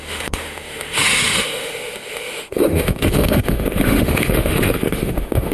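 Handling noise on an action camera's microphone. A faint rustle and a single click come first; then, from about two and a half seconds in, loud rubbing and crackling knocks as the camera is grabbed and its lens covered.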